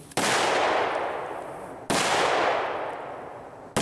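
Three Cialfir Trueno 4 Loki firecrackers (Category F3, 0.7 g of flash powder each) exploding one after another, a little under two seconds apart. Each sharp bang is followed by a long echoing decay among the trees.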